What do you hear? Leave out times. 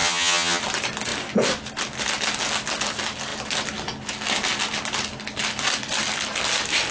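German Shepherd puppy chewing and pawing at a plastic bag of bubliki, trying to free them: irregular crinkling and crackling of the plastic.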